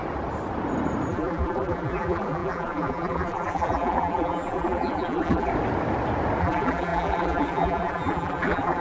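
Steady outdoor background rush with a few faint, short bird chirps over it.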